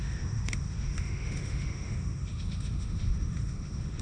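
Insects trilling steadily in a continuous high tone, over a low rumble, with a few light clicks scattered through.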